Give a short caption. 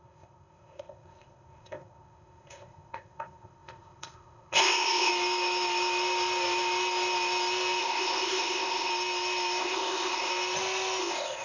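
Light knocks and clicks as copper pipe is set into the roller cradle of a REMS Cento 22 V cordless pipe cutter.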